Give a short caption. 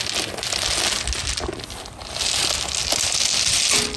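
Nut Roller's wire-cage basket rolling back and forth over artificial turf, gathering hazelnuts.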